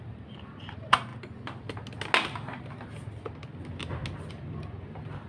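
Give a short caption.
Plastic clicks and knocks as an electric fan's plug is worked into a power socket and the fan is handled.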